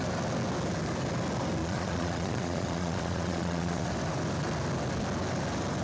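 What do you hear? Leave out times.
Small single-engine propeller plane's engine and propeller, heard from inside the cockpit: a loud, steady cruise drone.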